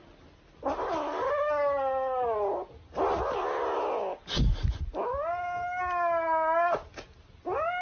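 Kitten yowling in long, drawn-out cries, three of them clear and wavering in pitch, with a harsher, rougher cry between the first two. A loud thump comes just after four seconds in.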